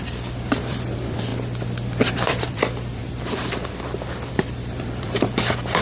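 Knife blade cutting the seal on a cardboard smartphone box: faint scraping with scattered sharp ticks, the sharpest about two to two and a half seconds in and a few more near the end.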